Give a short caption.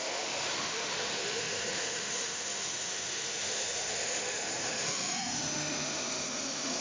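Twin model jet turbine engines of a large RC SR-71 model running at low power as it taxis: a loud, steady rushing hiss with a high-pitched whine that slowly sinks in pitch.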